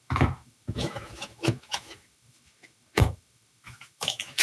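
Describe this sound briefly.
A few light clicks and taps from baseball cards and plastic card holders being handled.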